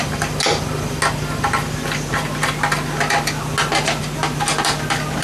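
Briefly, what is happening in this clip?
Small screws being driven with a precision screwdriver into a 3D-printed plastic model locomotive body: irregular light clicks and ticks as the bit turns and seats.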